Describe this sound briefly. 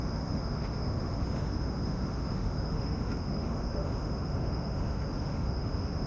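Evening insect chorus, crickets trilling in one steady, unbroken high-pitched band, over a low, even background noise.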